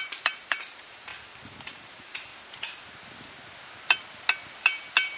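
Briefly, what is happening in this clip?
Insect giving a loud, steady, high-pitched trill, mixed with a string of sharp clicks.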